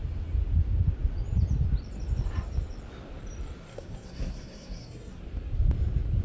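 A small bird singing trills of short, high chirping notes between about one and a half and four and a half seconds in, over an irregular low rumble of wind and handling noise on the microphone.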